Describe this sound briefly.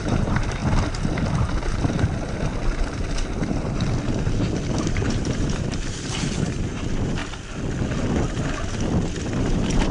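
Wind buffeting the microphone as a Trek Remedy 7 full-suspension mountain bike rides a rough trail at speed, with tyre roar and frequent knocks and rattles from the bike over bumps.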